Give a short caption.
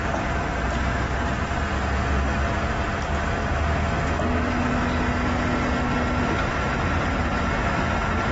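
3D printer running an auto bed-levelling routine with a clone BLTouch (3DTouch) probe: a faint steady hum of motors and the hotend cooling fan.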